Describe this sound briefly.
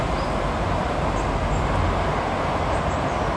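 Steady hum of distant city traffic, with a few faint bird chirps.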